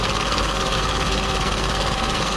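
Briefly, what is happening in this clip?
A low, steady mechanical whirr with a faint fast rattle and a thin steady hum running through it, unchanging throughout.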